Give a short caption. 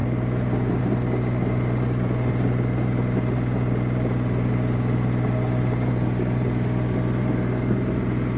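Yanmar US300D tractor's diesel engine running steadily under load as it pulls a rotary tiller through dry field soil.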